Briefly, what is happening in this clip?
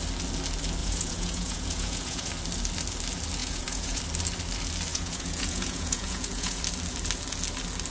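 Wooden spatula scraping and clicking against a frying pan while batter-filled bell pepper rings are turned, over a faint sizzle.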